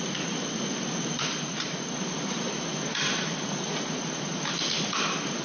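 Sharp metal clicks, irregularly spaced, from a long-handled wrench working the front-cover bolts on a Detroit 3-53 diesel block, the loudest about three seconds in and a quick cluster near the end, over a steady shop hiss.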